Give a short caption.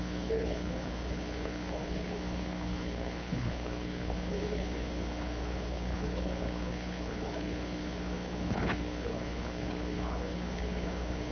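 Steady electrical mains hum on the recording, with a few faint scattered sounds.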